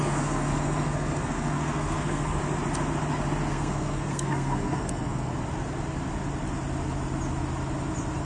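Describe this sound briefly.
Diesel engine of heavy quarry machinery running steadily with a low hum, slowly growing a little quieter.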